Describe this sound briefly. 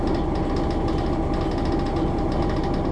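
Hastings DEMU's English Electric four-cylinder diesel engine running with its characteristic thump, heard from the motor coach's driving cab, together with the steady rumble of the train on the rails.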